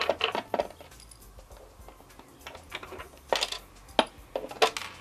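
Small hard clicks and taps of the plastic and metal hinge parts of a Canon CanoScan 4400F flatbed scanner's lid being handled and unclipped. A quick cluster comes in the first second, then three sharp separate clicks near the end.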